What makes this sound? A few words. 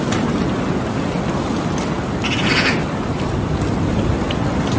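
wind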